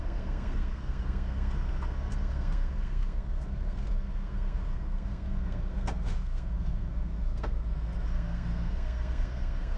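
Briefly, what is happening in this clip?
Isuzu NLR light truck's diesel engine running steadily while driving, a constant low drone with road noise, heard from inside the cab.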